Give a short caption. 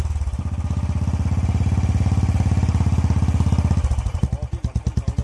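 Royal Enfield Classic 350 single-cylinder engine running through an aftermarket Neo RC silencer, with a deep, steady thump. The revs rise and fall several times.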